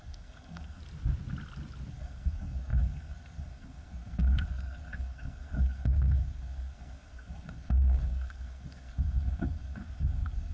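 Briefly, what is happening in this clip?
Kayak paddling.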